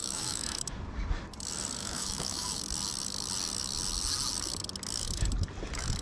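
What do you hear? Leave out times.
Daiwa spinning reel being cranked against a big hooked crevalle jack.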